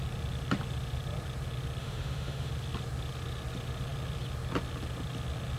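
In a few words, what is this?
pressure washer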